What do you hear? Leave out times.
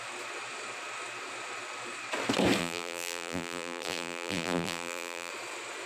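A cat pouncing and scrabbling against a fabric-covered mattress.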